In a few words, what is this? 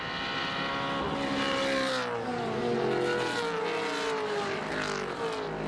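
race car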